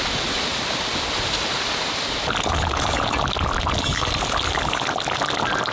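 Chicken curry boiling hard in a large iron kadai over a wood-fired clay stove: a steady bubbling that grows louder about two seconds in, thick with small pops, as a ladle stirs the gravy.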